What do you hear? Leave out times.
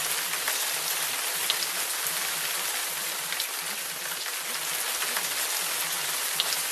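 Steady rain, an even hiss with scattered light ticks of single drops.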